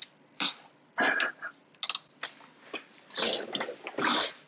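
Hard plastic gripper parts of an Omnibot 5402 toy robot clicking and rattling as they are handled and pressed together, with one sharp click about half a second in and short scraping clatters after it.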